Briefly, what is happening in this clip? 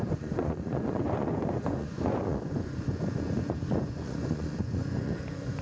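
Wind buffeting the microphone of a moving motorcycle, with the steady hum of its engine underneath.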